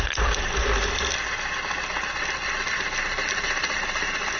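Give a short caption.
Underwater sound through a camera's waterproof housing.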